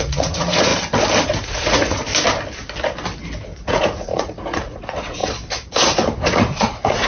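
Small cardboard blind box being torn open and its packaging handled: irregular rustling and crackling with a few sharper snaps, one just after the start and one about two seconds in.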